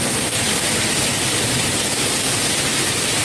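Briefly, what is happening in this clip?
Heavy rain pouring steadily through a tree's leaves onto a lawn and street: an even, unbroken hiss.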